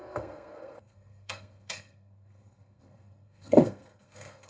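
Plastic kitchen storage containers being handled: two light clicks, then a louder knock about four seconds in as a plastic jar is set down in a steel plate, followed by a few small taps.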